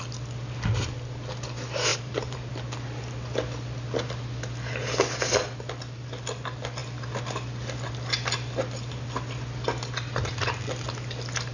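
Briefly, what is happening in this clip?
Slurping noodles from spicy soup and chewing, with small clicks of chopsticks against a steel pot.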